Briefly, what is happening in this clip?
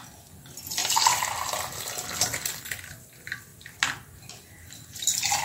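Hot herbal soup poured from a pot through a plastic strainer into glass tumblers: three separate pours splashing and trickling into the glasses, with a few sharp clicks between them.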